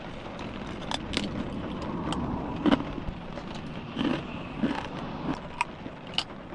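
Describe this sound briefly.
Rain drumming steadily on the roof of a parked car, heard from inside the cabin.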